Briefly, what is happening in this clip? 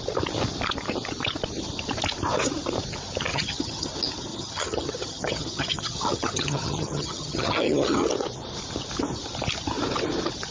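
Close-miked eating of large, very juicy grapes: wet biting, chewing and lip smacks in irregular small clicks.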